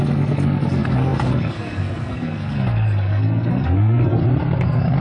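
Off-road racing buggy's engine running under load as it crawls over a dirt mound: the note sinks about two seconds in, then is revved sharply back up and held high.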